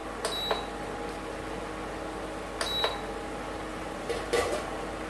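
Touch buttons on a Prestige induction cooktop's control panel beeping twice, about two and a half seconds apart, as the heat is turned down to the lowest setting, over a steady low hum.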